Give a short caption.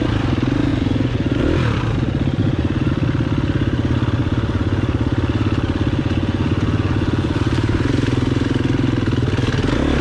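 Dirt bike engine running under way on a trail ride, its pitch rising and falling several times.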